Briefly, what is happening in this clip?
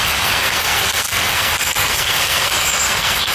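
Steady watery hiss of forest ambience, like rain or running water, with faint scattered bird chirps.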